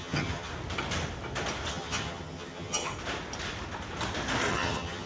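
Irregular clicks and knocks of tools and metal hardware as a 1964 Thunderbird's raised trunk lid is held up and its hinges are worked on, with one sharp knock about three seconds in.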